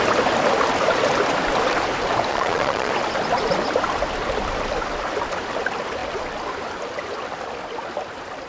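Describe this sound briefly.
The Rhine flowing past the ferry: a steady rushing wash of river water.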